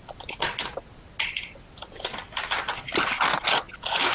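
Irregular rustling and clicking noises, denser from about two seconds in.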